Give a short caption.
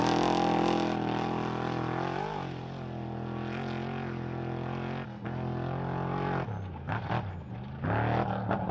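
Trophy Truck race engines revving hard and loud on the course, pitch rising and falling with throttle and gear changes. Several loud stretches come and go as the trucks go by.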